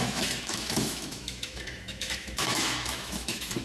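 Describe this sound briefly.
Cardboard packaging being opened by hand: a utility knife cutting, cardboard flaps scraping and knocking, and plastic wrap and polystyrene packing rustling. These come as irregular scrapes and rustles with sharp knocks scattered through.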